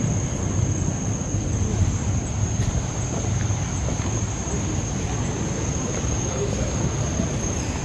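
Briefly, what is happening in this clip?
Insects singing in one steady, high-pitched drone.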